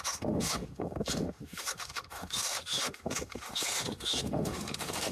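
Red spiral ice auger turned by a power drill, its blades scraping and grinding through the pond ice in uneven bursts.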